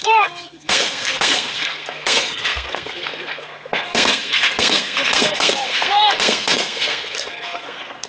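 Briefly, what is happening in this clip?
Small-arms gunfire in a firefight: irregular single rifle shots and quick clusters of shots, each a sharp crack echoing off the surrounding mud walls.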